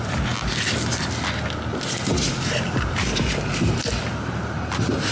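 Disposable-gloved hands handling and working a rubber hose onto an oil catch can: irregular rustling, scraping and small clicks, with one sharp click about three and a half seconds in.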